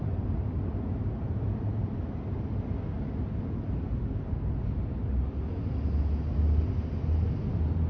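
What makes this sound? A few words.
ambient noise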